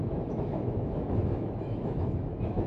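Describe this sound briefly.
Osaka Metro 30000 series subway train running at speed underground: a steady rumble of wheels on rail with a few clacks over rail joints.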